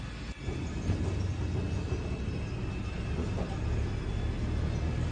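City bus in motion, heard from inside the passenger cabin: a loud, steady low rumble of engine and road noise.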